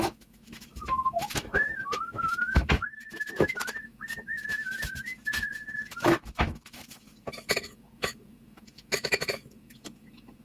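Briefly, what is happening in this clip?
Kitchen clatter of utensils, pots and dishes being handled.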